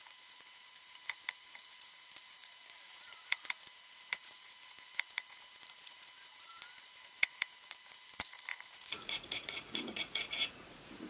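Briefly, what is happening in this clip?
Scattered small metal clicks and taps from locking pliers working a vintage petrol lighter part clamped in a bench vise.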